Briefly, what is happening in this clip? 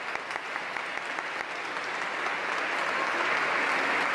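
Congregation applauding, a dense and steady clapping of many hands.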